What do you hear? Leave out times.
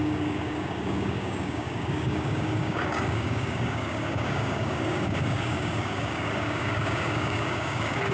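Hydraulic excavator's diesel engine running steadily as it loads earth into a six-wheel dump truck. There are clunks of the bucket and of dirt dropping into the truck bed.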